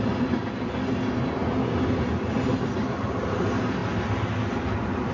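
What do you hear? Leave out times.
Freight train of tank cars rolling past at speed: a steady rumble and clatter of steel wheels over the rails, with a constant low hum beneath it.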